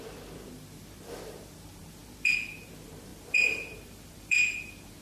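Workout interval timer counting down: three short beeps about a second apart, then a longer, louder beep near the end marking the end of the interval.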